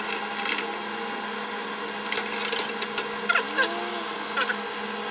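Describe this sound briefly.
Hand screwdriver driving screws through a motherboard into the standoffs of a metal PC case: irregular short clicks and scrapes of metal on metal. A steady hum runs underneath, with a few moments of indistinct muttering.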